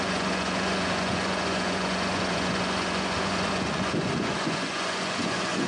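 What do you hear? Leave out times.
2018 Chevrolet Colorado pickup's engine running at idle as the truck is driven slowly forward.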